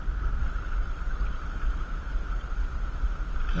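Steady rush of moving river water around a canoe, with a low wind rumble on the microphone.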